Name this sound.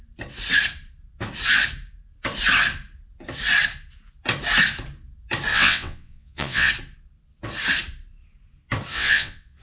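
hand plane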